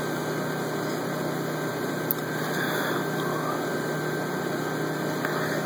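Steady low electrical hum over faint background hiss, with no other events: room tone.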